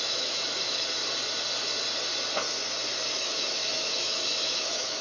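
Arc welder running steadily as a bead is laid on a joint of a square steel tube frame, a continuous hiss. One short click about two and a half seconds in.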